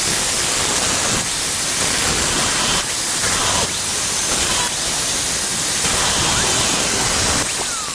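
Angle grinder with an abrasive cut-off wheel cutting through a steel Ford Ranger frame rail: a loud, steady hiss that starts abruptly, then eases off and fades over the last second or so as the wheel comes off the cut.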